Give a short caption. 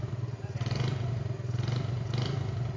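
Freshly rebuilt Honda Super Cub C50 single-cylinder four-stroke engine kick-started and running, revs rising and falling.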